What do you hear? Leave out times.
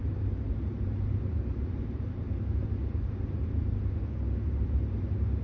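Kitten purring: a steady low rumble.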